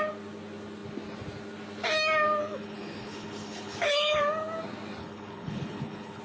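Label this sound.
parrot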